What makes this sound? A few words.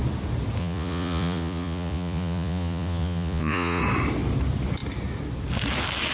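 insect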